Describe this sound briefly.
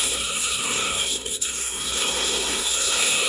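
Ryobi 6-inch bench grinder running.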